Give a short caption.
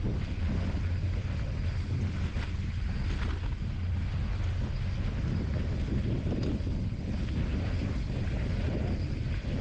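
Wind buffeting the microphone of a mountain bike's action camera as it rides fast down a dirt singletrack, a steady low rumble mixed with the noise of the tyres rolling over dirt.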